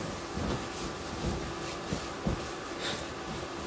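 Freshly dried clothes being handled and folded: soft fabric rustling and a few light knocks over steady room noise.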